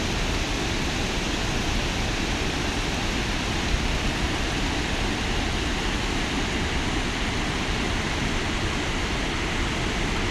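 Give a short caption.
Waterfall and river rapids rushing over rock, a steady noise that holds even throughout.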